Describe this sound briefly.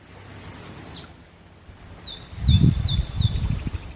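A songbird sings two short phrases of quick, falling high notes.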